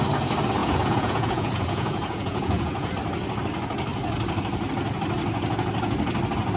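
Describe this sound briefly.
Big Thunder Mountain Railroad mine-train roller coaster cars rolling along their track, with a continuous low clatter and rush of air.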